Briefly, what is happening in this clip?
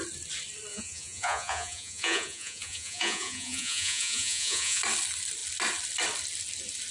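Onions frying in oil in a steel pot on a gas burner, with a steel ladle stirring and clinking against the pot.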